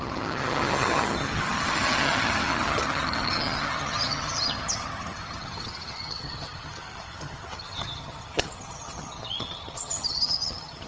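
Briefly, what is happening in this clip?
Outdoor street ambience.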